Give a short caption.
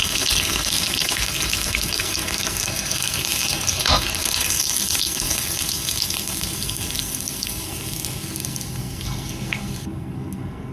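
Breaded pork cutlets (donkatsu) sizzling and crackling in shallow oil in a frying pan.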